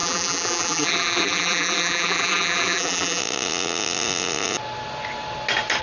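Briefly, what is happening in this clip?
MIG welding arc in short-circuit transfer on steel.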